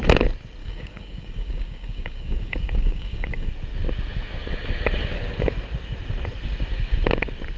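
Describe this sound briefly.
A bicycle being ridden over road and concrete sidewalk, with a steady rumble and rattle.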